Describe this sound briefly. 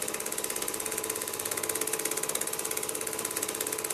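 Home-movie film projector running, its mechanism giving a steady clatter and whirr with a constant whine.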